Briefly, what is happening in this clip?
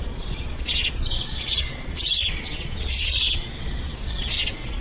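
House sparrows chirping.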